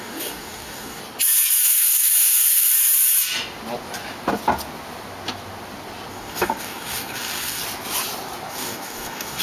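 Compressed air hissing at a tire and rim in one steady burst of about two seconds, starting and stopping abruptly. Afterwards there are faint rubs and a couple of light clicks as the tire is handled.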